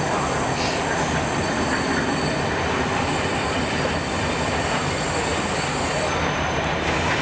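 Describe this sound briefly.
Railway passenger coaches rolling past along a platform, a steady rumble of wheels on rail.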